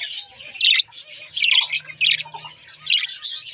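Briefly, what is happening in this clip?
Budgerigars warbling and chattering: a continuous stream of rapid high chirps and squawks.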